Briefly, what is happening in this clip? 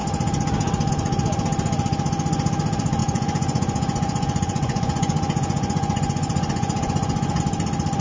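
Outrigger boat's small engine running steadily at cruising speed, a constant drone with a steady whine on top.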